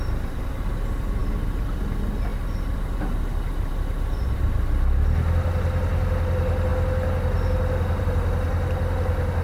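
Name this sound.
boat engine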